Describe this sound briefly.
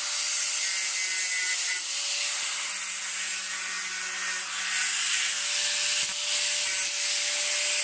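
Electric angle grinder running continuously, its abrasive disc grinding rust off a small steel anvil and vise: a steady motor whine over a loud grinding hiss.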